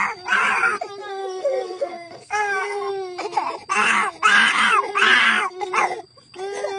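A small girl crying hard, in repeated sobbing wails broken by short catches of breath, with a brief pause about three-quarters of the way through.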